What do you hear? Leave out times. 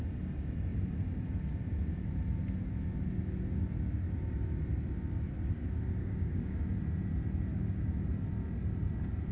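Airbus A380 cabin noise in the climb after takeoff: a steady low rumble of the jet engines and rushing air heard from a window seat over the wing, with a faint whine above it.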